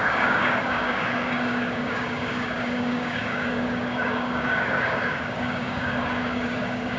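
Airbus A320neo's CFM LEAP-1A turbofan engines running at taxi power as the jet rolls along the taxiway: a steady engine noise with a constant low hum.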